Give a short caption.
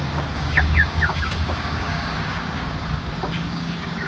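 Silkie chicks peeping: many short, high chirps that slide down in pitch, scattered all through.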